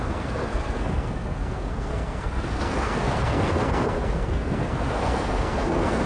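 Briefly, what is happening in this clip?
Wind buffeting the microphone over the wash of sea waves on a rocky shore.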